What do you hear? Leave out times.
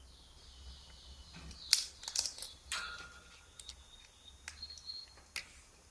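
African grey parrot calling: a few thin, high whistles mixed with sharp clicks.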